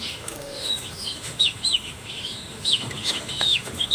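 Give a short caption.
Young chickens peeping steadily, a dense run of rapid high-pitched peeps.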